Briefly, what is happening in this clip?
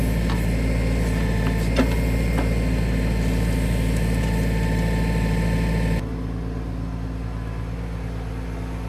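LS compact tractor's diesel engine running steadily under backhoe work, with a few light knocks as the bucket works the dirt-clad stump.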